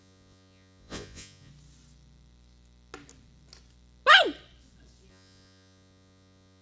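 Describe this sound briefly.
Steady low electrical hum from the sound system.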